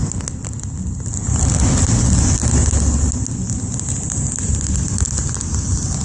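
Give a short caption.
A fire of dry sticks crackling in a steel fire pit, with many scattered sharp pops, over a low rumble that comes and goes.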